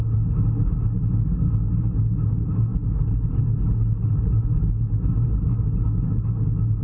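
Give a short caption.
Steady low wind rumble over the microphone of a camera on a road bike ridden at race speed in a group, mixed with road-bike tyres running on tarmac.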